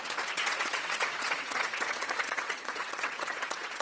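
Audience applauding: dense, steady clapping that eases off a little toward the end.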